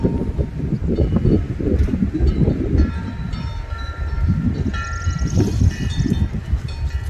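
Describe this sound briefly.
Wind buffeting the microphone as uneven low rumbling gusts.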